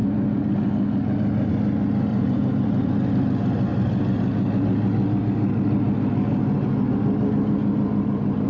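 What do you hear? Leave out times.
Mazda RX-7 FD idling steadily, a constant low engine drone from the exhaust with no revving.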